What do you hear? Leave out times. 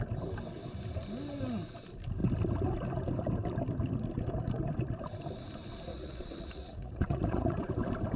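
Muffled rushing and gurgling of water as heard by an underwater camera, with bursts of bubbly hiss several times.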